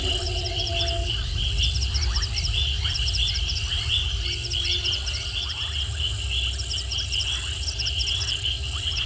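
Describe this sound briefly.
Night insect chorus: crickets trilling continuously.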